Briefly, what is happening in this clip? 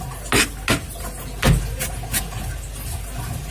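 Kitchen knife chopping garlic cloves on a plastic cutting board: irregular taps of the blade striking the board, some sharper than others, with a little scraping.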